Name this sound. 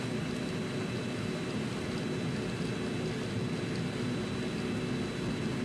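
jet engine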